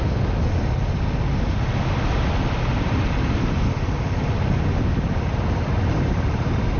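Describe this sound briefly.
Steady wind rush on the microphone of a camera riding on a moving bike, with low road rumble underneath.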